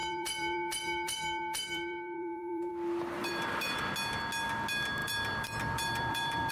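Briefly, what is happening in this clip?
Three Australian level crossing teardrop bells, one after another, each striking its gong in a rapid, even run of rings. First a McK&H aluminium teardrop.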